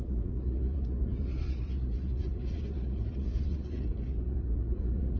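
Steady low rumble of a car engine idling, heard inside the cabin.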